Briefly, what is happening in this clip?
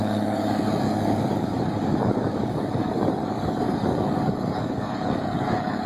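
Single-engine floatplane on its takeoff run, its engine and propeller droning steadily as it skims across the water toward the listener.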